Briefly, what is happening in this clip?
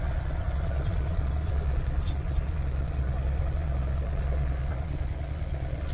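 Harley-Davidson Milwaukee-Eight 107 V-twin idling steadily with an even, regular pulse.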